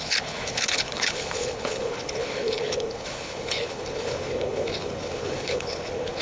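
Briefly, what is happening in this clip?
Farrier working on a horse's raised hoof.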